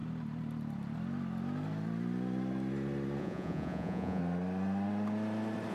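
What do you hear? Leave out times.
An engine running under changing throttle.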